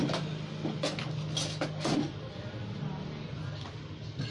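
Utensils clinking against dinner plates and a glass, with several sharp clicks in the first two seconds, over a steady low hum.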